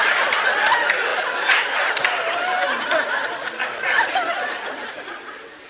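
Audience laughing after a punchline, the laughter dying away over several seconds.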